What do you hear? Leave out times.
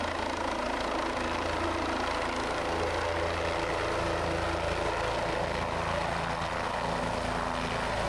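Helicopter running loud and steady: engine whine and rotor noise with a pulsing low thrum from the blades.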